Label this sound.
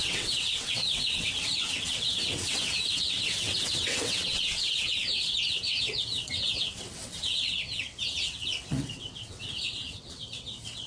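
chick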